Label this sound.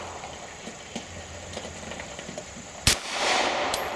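pistol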